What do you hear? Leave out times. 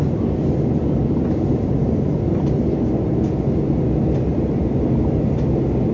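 Deutsche Bahn Intercity train in motion, heard from inside a passenger coach: a steady rumble of wheels on the rails.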